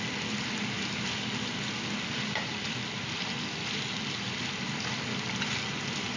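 Chicken strips sizzling as they fry in oil in a pan, stirred with a spatula at the start, with a single sharp tap a little under two and a half seconds in. A steady low hum runs underneath.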